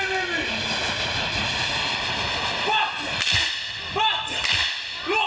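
A male performer's long held shout that falls away, then short group shouts with sharp hand claps between them, in a Pacific Island group performance.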